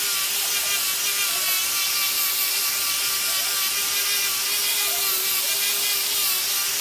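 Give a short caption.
Handheld angle grinder running against the wood of a turned vase: a steady motor whine with grinding hiss.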